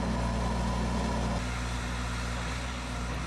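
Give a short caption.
A vehicle engine idling steadily with a low, even hum.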